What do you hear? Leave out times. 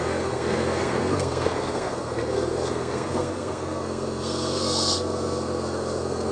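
Dual-sport motorcycle engine running as it is ridden up a gravel track, heard from on the bike, its note shifting a few times as it changes speed, with rough road and wind noise underneath.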